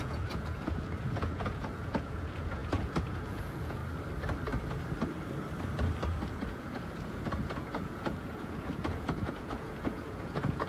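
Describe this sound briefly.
15-inch gauge steam locomotive Spitfire and a train running side by side, a steady rumble with frequent sharp clicks of wheels over the rails.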